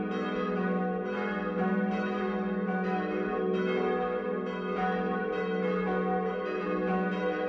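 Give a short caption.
Full peal of four church bells tuned F♯–G♯–B–D♯ (fis¹–gis¹–h¹–dis²), cast in 1981 by Rudolf Perner of Passau, all ringing together. Strokes come thick and unbroken, their ringing tones overlapping in a steady wash.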